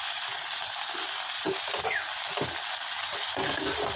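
Oil sizzling steadily as pieces of laddu dough deep-fry in an iron kadai, with three sharp clicks spread across the sizzle.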